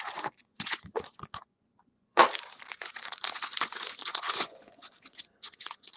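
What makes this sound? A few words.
card pack wrapper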